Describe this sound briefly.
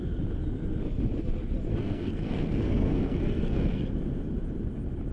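Wind buffeting the camera microphone during a tandem paraglider flight.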